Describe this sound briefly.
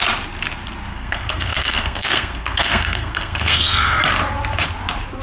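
Plastic wrapper of a cracker pack crinkling and rustling in irregular bursts as small hands tear it open and pull the crackers out.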